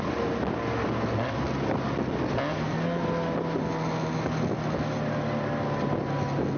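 Mazda Miata's 1.6-litre inline-four running through a Flowmaster DBX exhaust, heard from inside the cabin while driving at a steady speed: a loud, steady exhaust drone that shifts slightly in pitch.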